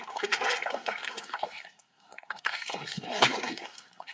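Water splashing and sloshing in short, irregular bursts, with a brief pause about two seconds in and one sharper splash or knock near the end.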